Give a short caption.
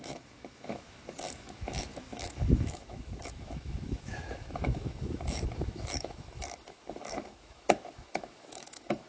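Socket ratchet clicking in short irregular runs as 10 mm screws are snugged down into plastic windshield-trim clips.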